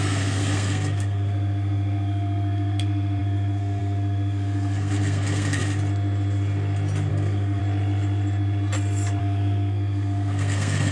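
Sewing machine stitching in short runs over a steady low hum: it runs for about the first second, again around five seconds in, briefly near nine seconds, and once more near the end.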